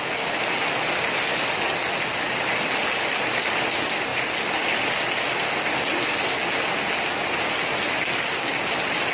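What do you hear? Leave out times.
Rain falling steadily, an even, unbroken wash of sound with no pauses or single drops standing out.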